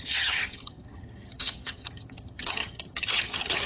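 Clear plastic wrapper being torn and peeled off a Mini Brands capsule ball. A loud rip comes just after the start, then the plastic crinkles and crackles in short bursts as it is pulled away and bunched in the hand.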